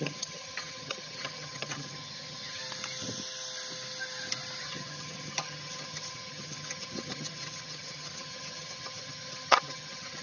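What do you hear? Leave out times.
Scattered, irregular clicks and knocks of hand tools and parts being handled during work on a car's dashboard, over a steady hum.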